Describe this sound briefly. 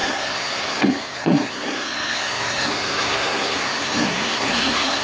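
Tap water running steadily into a kitchen sink whose drain has just been cleared with a snake.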